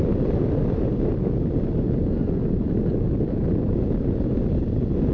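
Loud, steady wind rush buffeting the microphone of a camera mounted on a hang glider's wing in flight: the airflow of gliding.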